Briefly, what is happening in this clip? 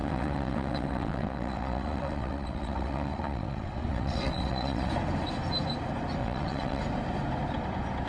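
A heavy diesel earthmoving machine running steadily under load, with light metallic clanking over the engine.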